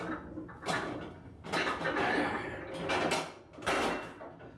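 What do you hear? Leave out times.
A lifter breathing hard in short, loud, forceful blasts while straining through and recovering from a 500-pound vertical leg press single.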